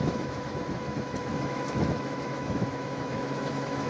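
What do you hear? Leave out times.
Inside a moving motor vehicle: the engine runs with a steady hum over road and wind noise. A few times a louder rush swells and fades as traffic passes.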